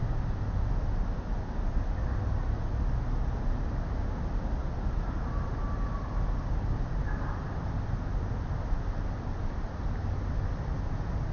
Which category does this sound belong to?
Soundscapes > Nature